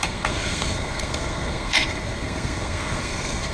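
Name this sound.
clicks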